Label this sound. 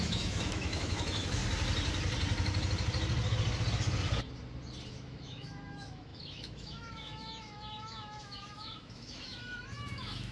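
background noise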